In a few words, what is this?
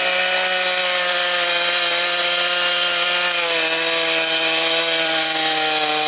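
chainsaw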